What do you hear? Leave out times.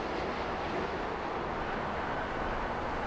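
Emirates Airbus A380-861 with four Engine Alliance GP7200 turbofans, passing low on final approach and touching down on the runway.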